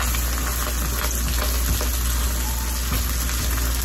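Scrambled egg and diced onions sizzling steadily in a hot stainless steel pan, stirred with a silicone spatula that makes a few soft scraping clicks against the pan.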